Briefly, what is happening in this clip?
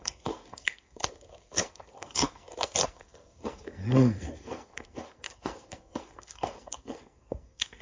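Person eating ice cream close to the microphone: a run of crunchy bites and chewing, many short, irregular crunches.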